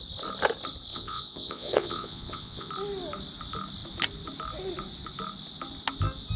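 Outdoor riverside ambience: a steady high chirring of insects in the grass, with a short call repeating about twice a second and a couple of faint rising-and-falling calls. A few sharp clicks come from fishing tackle being handled.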